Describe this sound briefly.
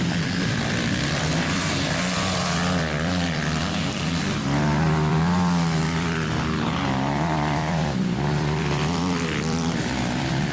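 Several motocross dirt bike engines running hard on a dirt track, their pitch repeatedly climbing and dropping as the riders rev and shift gears.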